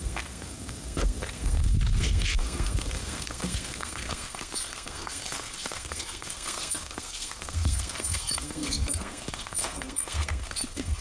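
Indistinct voices with scattered light knocks and clicks as people handle and carry buckets and a can, and a loud low rumble about one and a half seconds in.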